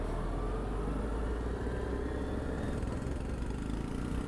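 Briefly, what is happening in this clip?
Suzuki Hayabusa's inline-four engine running on the move, with a heavy low rumble of wind on the microphone.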